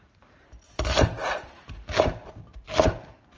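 Chinese cleaver chopping scallion on a wooden cutting board: a slow run of about five sharp chops, starting about half a second in and falling roughly one every three-quarters of a second.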